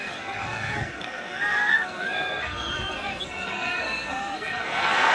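Large crowd of spectators at a wrestling bout, many voices shouting and calling out at once, swelling into a cheer near the end as a wrestler is thrown to the ground.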